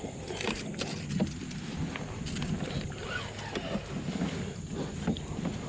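Pedal fishing kayak moving through calm water: a steady low rumble from the hull and pedal drive, with a few sharp clicks and knocks of gear, the loudest about half a second in.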